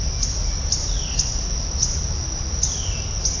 palmyra Cove July 5 2021 5
Recorded with a phone and edited with Adobe Audition.
Palmyra Cove Nature Preserve, Palmyra, NJ, USA
July 2021